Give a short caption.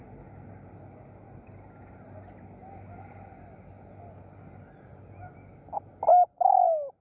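Spotted dove cooing.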